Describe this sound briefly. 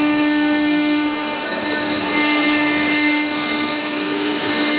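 CNC router spindle driving a tapered engraving bit into a marble slab under a water coolant stream: a steady machine hum and whine with a constant grinding hiss from the cutting.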